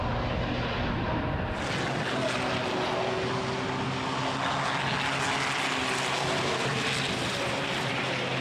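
A pack of racing trucks' turbo-diesel engines running hard as they pass together, the noise growing fuller and brighter about one and a half seconds in.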